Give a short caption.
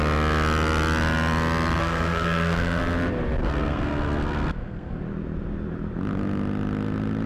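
Motorcycle engine at speed, accelerating through the gears.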